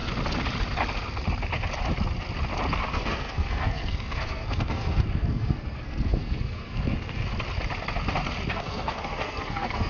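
Mountain bike descending fast over loose dusty gravel and rock: tyres crunching and the bike rattling and knocking over the bumps, under wind rushing across the camera's microphone.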